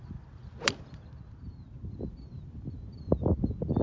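A 7 iron striking a golf ball off the turf about a second in: one sharp click. Faint bird chirps repeat throughout, and low rustling knocks come near the end.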